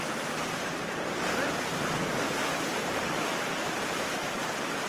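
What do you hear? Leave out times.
Steady rush of open water with wind buffeting the microphone, a loud, even hiss with no distinct strokes.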